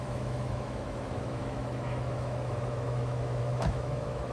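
A steady low machine hum, with one sharp click a little under four seconds in.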